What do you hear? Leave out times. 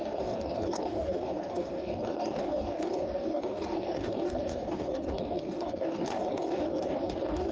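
Mountain bike rolling fast down a dirt road, heard from a camera mounted on the bike: a steady rumble of the tyres on the loose surface with constant rattling, and now and then a sharper knock over a bump.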